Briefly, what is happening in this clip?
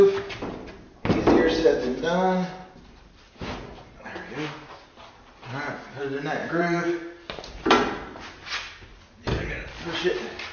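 Thick plywood wall panel knocking and thudding against wooden framing as it is pushed and worked into a groove, about a dozen sharp knocks spaced unevenly.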